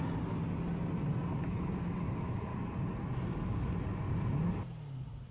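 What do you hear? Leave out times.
Classic V8 cars: a Bitter CD's 5.4-litre V8 running steadily at motorway speed.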